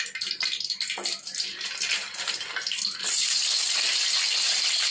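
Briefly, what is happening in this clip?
Nuggets frying in hot oil in a wok.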